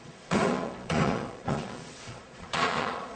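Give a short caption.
A series of about eight hard knocks or bangs at uneven intervals, each ringing out briefly.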